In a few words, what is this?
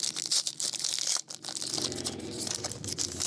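foil wrapper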